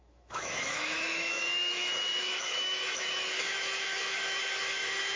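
Electric hand mixer switched on about half a second in. Its motor whine rises quickly in pitch and then runs steadily as the beaters whip cream and condensed milk.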